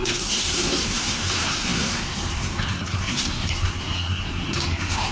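About half a litre of milk poured in a steady stream from a vessel into a nonstick kadai, a continuous splashing pour that starts about a quarter second in.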